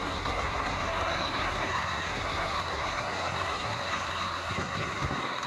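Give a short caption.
Caterpillar Challenger rubber-track tractor's diesel engine idling steadily.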